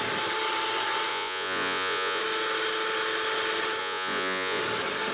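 Breville 320-watt electric hand mixer running at a steady speed with a steady motor whine, its beaters whipping thickened cream toward soft peaks.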